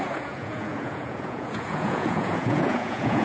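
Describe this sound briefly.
Small sea waves breaking and washing up over a dark sand and pebble shore.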